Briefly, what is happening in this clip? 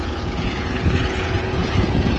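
Southern Shorthaul Railroad diesel-electric locomotives hauling a freight train past.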